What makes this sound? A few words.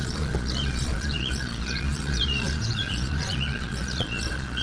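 siren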